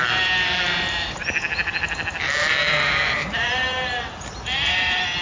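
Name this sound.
sheep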